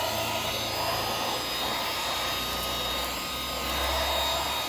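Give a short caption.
eufy HomeVac H11 cordless handheld vacuum running with a steady high whine while its nozzle scrapes and rubs over a car floor mat, with a few clicks of grit.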